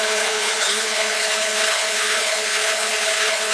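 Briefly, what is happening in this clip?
Band sawmill cutting lengthwise through a Sitka spruce log: the mill's engine runs steadily under load with the blade's hiss of cutting wood, easing slightly in level as the saw head travels away along the log.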